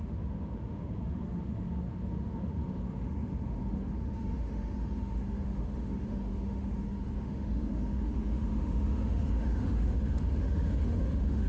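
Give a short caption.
Cabin sound of a Boeing 737-800's CFM56-7B turbofan engines, first at a steady idle hum.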